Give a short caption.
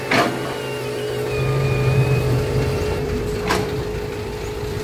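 Electric drive motors of radio-controlled toy trucks whining steadily as they work in mud.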